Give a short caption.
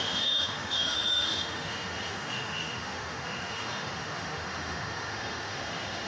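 Steady road traffic noise from a congested city highway, with vehicle horns tooting now and then.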